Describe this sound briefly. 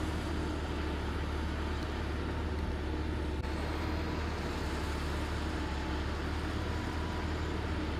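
Heavy engine of a water well drilling rig running steadily at work: a loud, unbroken low hum with faint steady tones on top.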